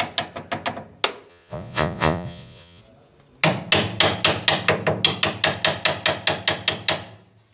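Rapid metallic tapping: a steel rod knocked repeatedly against the sand pipe of a miniature steam locomotive just above the rail, to work sand down onto the rail. About four or five sharp taps a second, in three runs with short pauses, the longest from about three and a half seconds in to near the end.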